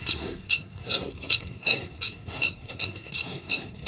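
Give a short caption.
Animals calling.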